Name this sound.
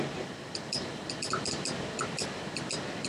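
clicking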